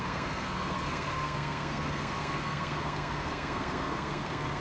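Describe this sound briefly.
Street traffic noise: a steady wash of road noise.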